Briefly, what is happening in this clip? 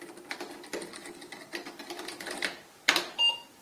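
Apple II J-Plus keyboard being typed on: runs of quick key clicks, broken by a few heavier single key strokes.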